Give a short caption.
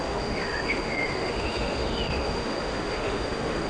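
Forest ambience.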